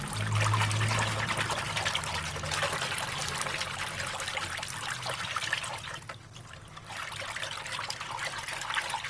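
A hand swishing and rubbing parboiled rice grains in a bowl of water, washing the rice before cooking: water sloshing and grains rustling, with a brief pause about six and a half seconds in.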